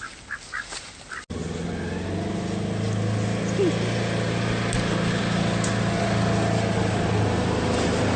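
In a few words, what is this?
utility vehicle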